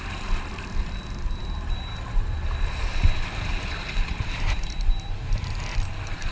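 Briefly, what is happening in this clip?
Water sloshing and washing around a boat's stern over a steady low rumble.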